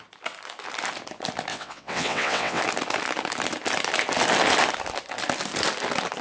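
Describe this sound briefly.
Plastic sweet bag of nimm2 soft candies crinkling as hands squeeze and handle it, in long stretches with short pauses.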